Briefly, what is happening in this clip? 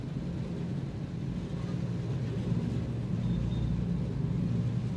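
Petrol pump dispensing fuel into a motorcycle tank through the nozzle, a steady low hum throughout.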